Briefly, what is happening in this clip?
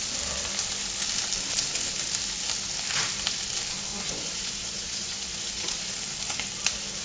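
Chopped onions sizzling in hot oil in a non-stick kadhai on a high gas flame, being sautéed until soft. A wooden spatula stirs them, with scattered scrapes and taps against the pan.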